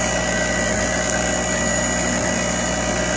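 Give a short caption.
Full Spectrum MLE-40 CO2 laser engraver running during an engraving job: a steady machine hum with several high, unchanging whining tones, level throughout.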